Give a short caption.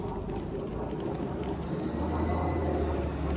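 City bus driving past on the road.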